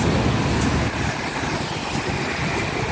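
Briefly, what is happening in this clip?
Road traffic passing.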